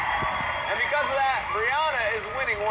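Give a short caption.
Game-show audio played through a laptop's speakers: overlapping excited voices shouting and squealing with no clear words, the reaction to a panelist being drenched in slime.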